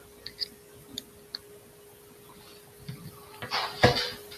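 A few light clicks and taps at a computer desk, then two louder short, noisy bursts near the end, over a steady faint hum.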